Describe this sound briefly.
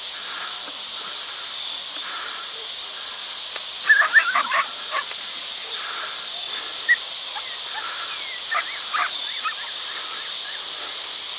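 Steady high-pitched chorus of insects in the field.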